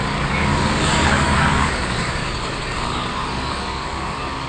左營區城南里, Kaoshiung City - traditional market
Walking through the traditional market
Kaohsiung City, Zuoying District, 埤子頭路52號, 15 May 2014, 11:51